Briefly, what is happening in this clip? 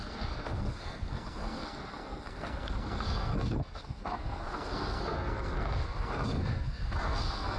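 Wind buffeting the microphone as a mountain bike is ridden fast down a dirt jump line, mixed with tyre rolling noise.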